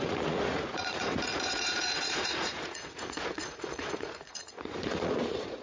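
Dense rustling and crinkling handling noise, thickest from about a second in until about five seconds in, then fading away.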